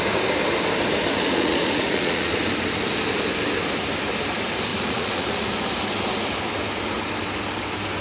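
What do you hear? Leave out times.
ER9M electric multiple unit rolling slowly along the platform and drawing to a stop, a steady rumble of wheels and running gear over a low electrical hum that eases off gently.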